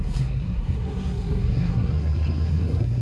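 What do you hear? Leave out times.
Double-decker bus's Cummins L9 six-cylinder diesel engine and Voith automatic gearbox heard inside the cabin from the rear seats, running under way.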